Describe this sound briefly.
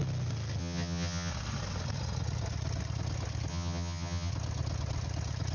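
Buell Ulysses XB12X's 1203 cc air-cooled V-twin idling steadily through its aftermarket exhaust.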